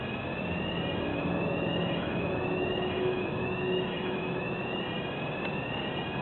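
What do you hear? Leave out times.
Heavy material cableway in operation.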